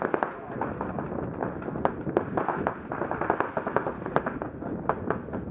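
Paintball markers firing in rapid, irregular strings of sharp pops.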